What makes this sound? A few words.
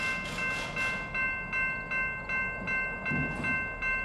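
crossing bell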